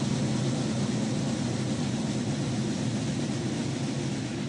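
Steady, unbroken drum roll by a corps of ceremonial drummers, filling a pause in a herald's proclamation.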